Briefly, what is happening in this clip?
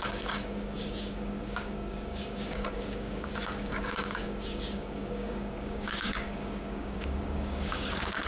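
Puffy foam stickers being peeled off a glossy plastic backing sheet and pressed onto paper.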